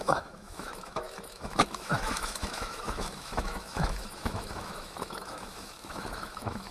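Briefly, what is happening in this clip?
Mountain bike riding down a rocky singletrack: the bike rattles and knocks over stones and roots throughout.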